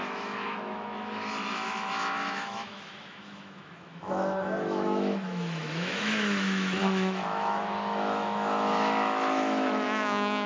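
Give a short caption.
Racing Mazda MX-5 coupé engine at full throttle, its pitch climbing steadily through each gear and dropping sharply at every upshift. This repeats over several passes, with a few quieter stretches in between.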